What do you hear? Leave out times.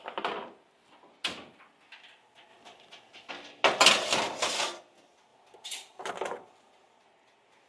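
Oven door opening, metal sheet pans slid and set onto the oven racks, and the door shut.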